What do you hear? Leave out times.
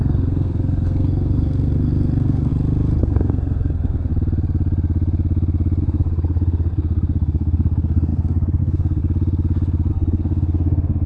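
Honda CRF230F dirt bike's single-cylinder four-stroke engine running at a fairly steady speed as the bike is ridden.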